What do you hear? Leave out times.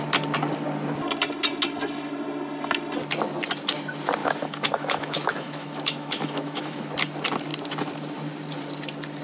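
Hands squishing and poking slime: quick runs of sharp, wet clicking pops as air pockets in the slime burst, with a faint steady hum underneath.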